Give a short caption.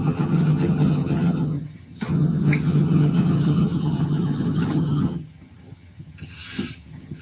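Hobby servo motors of a 3D-printed robot arm whirring as they drive its joints.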